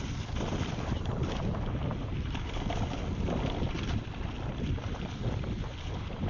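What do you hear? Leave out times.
Wind buffeting an action-camera microphone, mixed with the rumble and rattle of a mountain bike's tyres and frame on a rough dirt trail at downhill speed.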